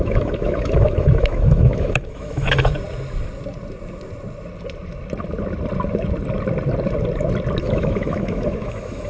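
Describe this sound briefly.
Scuba regulator breathing heard underwater.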